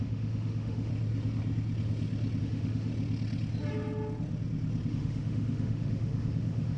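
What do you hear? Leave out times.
KA Taksaka passenger train passing at speed.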